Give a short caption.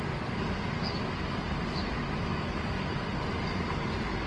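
Steady low engine rumble of the vehicle carrying the camera, heard from on board.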